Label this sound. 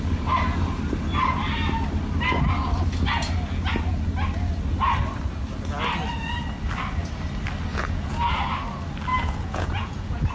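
dog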